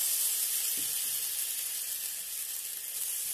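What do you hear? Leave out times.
Chila batter sizzling on a hot, oiled ordinary tawa.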